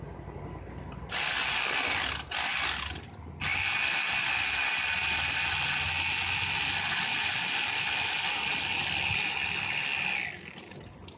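Electric ratchet running in two short bursts, then one long steady run of about seven seconds, spinning out a compressor mounting bolt.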